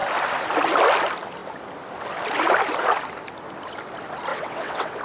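A rushing, surf-like noise that swells and fades three times, loudest about a second in and again near three seconds, with a weaker swell near the end.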